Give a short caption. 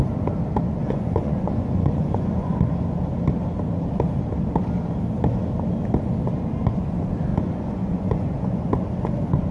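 Soccer ball being juggled on the feet.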